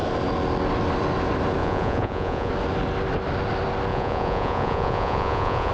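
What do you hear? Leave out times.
Wind buffeting the microphone of a moving scooter, over the scooter's engine and road noise.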